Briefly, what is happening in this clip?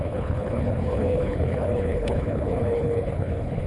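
Steady low rumble of wind buffeting the camera's microphone.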